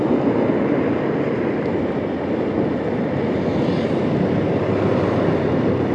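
Bajaj Pulsar NS200 single-cylinder motorcycle engine running steadily while riding at moderate road speed, mixed with wind and road noise.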